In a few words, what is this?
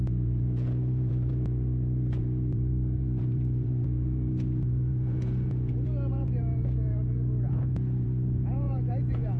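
boat engine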